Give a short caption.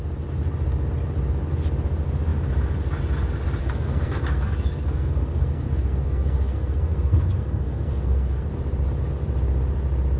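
Construction machinery engine running steadily at a low drone.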